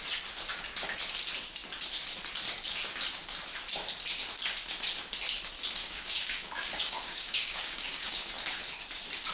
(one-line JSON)
{"title": "Unnamed Road, Kostanjevica na Krasu, Slovenia - Droplest in a cave", "date": "2021-01-23 12:33:00", "description": "This was recorded in so called Russian cave. Recorded with MixPre II and LOM Uši Pro, AB Stereo Mic Technique, 50cm apart.\nHistory:\nRUSSIAN CAVE\nThere is a multitude of natural karst caves in the area of the Kras. During the time of the Isonzo Front, several of them were arranged by the caving-and-construction detachment of the Corps VII of the Austro-Hungarian Army to serve military purposes. One of the caves that was initially used for ammunition storage was subsequently called the Russian Cave, because later on, the Russian POWs were lodged in it. They had to live there in unbearable conditions.\nAccording to the estimation of historians, about 40,000 Russian POWs, captured on the Eastern Front, were present during the First World War on the territory of present-day Slovenia. About 15,000-20,000 of them were confined on the broader area of the Kras.", "latitude": "45.86", "longitude": "13.64", "altitude": "286", "timezone": "Europe/Ljubljana"}